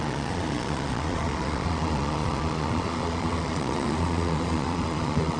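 Steady background noise: a low hum with a hiss over it and no distinct events.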